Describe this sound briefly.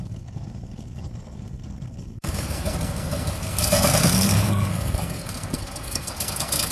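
Chevrolet Corvette V8 engines running and revving.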